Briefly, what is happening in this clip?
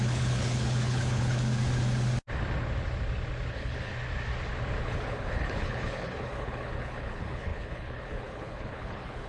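Case IH Axial-Flow combine running under harvest load, a steady diesel drone with the hum of the threshing machinery.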